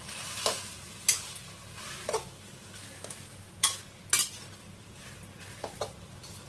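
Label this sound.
spatula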